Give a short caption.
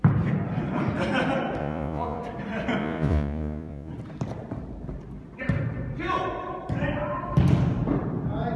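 A futsal ball being kicked on an indoor court, several sharp thuds.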